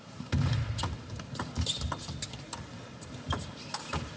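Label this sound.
table tennis ball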